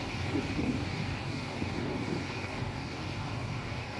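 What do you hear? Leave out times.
Diesel engine of heavy earthmoving machinery running steadily under work.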